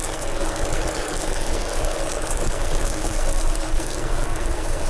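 Thick teriyaki sauce bubbling at a simmer around chicken thighs in a frying pan, a steady dense crackle of popping bubbles, with a faint steady hum underneath.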